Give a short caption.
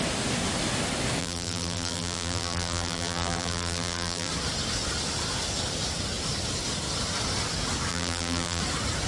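Waterfall cascades pouring into a pool, a steady rush of falling water.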